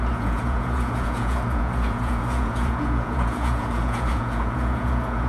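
A machine running steadily: a low hum with a rapid low throb, about five pulses a second.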